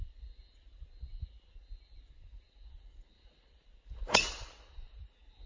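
A driver striking a golf ball off the tee: one sharp crack about four seconds in, with a short ringing tail.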